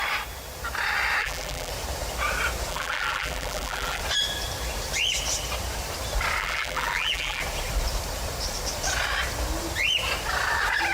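Flock of gulls calling: short harsh cries about once a second, some with a pitch that rises and falls.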